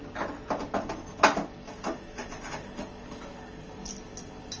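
Light, irregular metallic clicks and clinks as a gas stove's burner parts are handled and the burner cap is set back in place. The loudest clink comes about one and a half seconds in.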